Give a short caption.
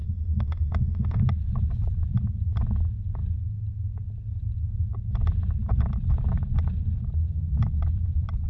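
A vehicle driving slowly over a rough dirt trail, heard from inside the cabin: a steady low engine and tyre rumble with many sharp knocks and rattles as it jolts over ruts and stones.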